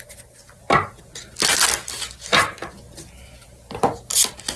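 Tarot cards being shuffled and handled: a few irregular, short slaps and riffles of the deck, with a longer swish about one and a half seconds in.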